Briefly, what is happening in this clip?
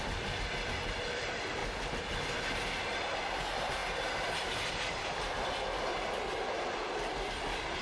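Passenger coaches of a locomotive-hauled train rolling past close by: a loud, steady rumble of wheels on rails.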